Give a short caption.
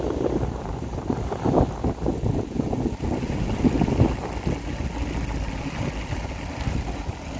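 Mountain bike with knobby tyres rolling over a concrete sidewalk and asphalt.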